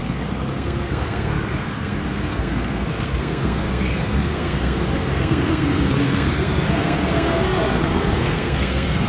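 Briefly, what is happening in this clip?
Street traffic rumbling steadily, with people talking in the background.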